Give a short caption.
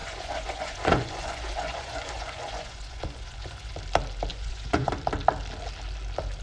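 Hot caramelised sugar sizzling and bubbling as chunks of butter melt into it, stirred with a wooden spoon.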